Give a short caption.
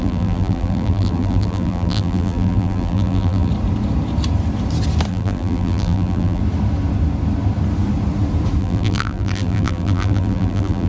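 A steady low rumble with scattered light clicks and taps from 3D-printed plastic frame parts and a small screwdriver being handled.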